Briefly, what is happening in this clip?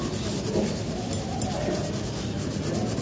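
Pencil lead scratching on paper in quick, faint shading strokes.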